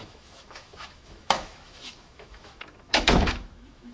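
Knocks and thuds from a wooden panelled closet door: a sharp knock about one and a half seconds in, then a louder cluster of bangs and rattles a little after three seconds.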